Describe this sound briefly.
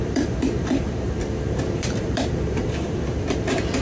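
Old leather half sole being cut and pried off a boot with a utility knife and cobbler's pincers.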